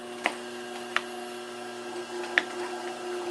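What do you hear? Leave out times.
Industrial sewing machine stitching upholstery material over foam and thin cardboard, with a faint motor hum under the needle's clicking strokes. It starts with a few single stitches, runs into a steady stream of even clicks.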